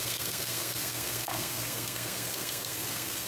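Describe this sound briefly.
Spiced mutton sizzling in oil in a pan.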